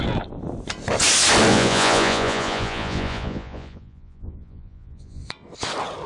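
High-power model rocket motor igniting at liftoff: a sudden loud blast of exhaust a little over half a second in that fades over about three seconds as the rocket climbs. About four and a half seconds later the launch is heard again from a camera at the pad, starting with a sharp crack followed by another loud rush.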